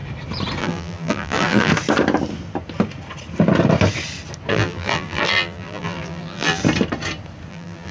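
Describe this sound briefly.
Screwdriver and small screws and clips clicking, tapping and scraping against an LED floodlight's housing as it is unscrewed and taken apart.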